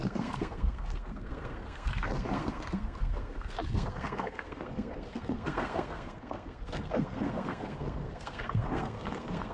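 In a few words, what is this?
kayak paddle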